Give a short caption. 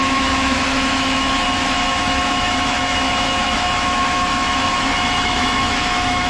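Ingersoll Rand SSR-EPE50 50 hp air-cooled rotary screw air compressor running: a loud, steady mechanical drone with several steady tones over it.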